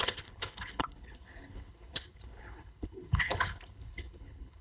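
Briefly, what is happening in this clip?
Scissors snipping at the fins of a slippery catfish in a basin of water, with water splashing as the fish is handled.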